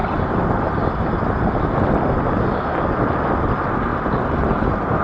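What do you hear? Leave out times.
Steady rushing wind noise on the microphone, with an uneven low rumble.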